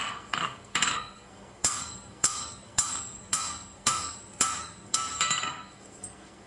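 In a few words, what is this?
hammer on anvil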